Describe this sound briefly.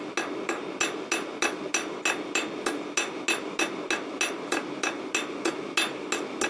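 Ball-pein hammer striking hot steel on a steel-block anvil, forging the bowl of a small spoon from a cut-off spanner.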